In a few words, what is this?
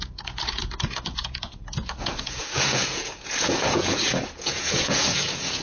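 plastic bag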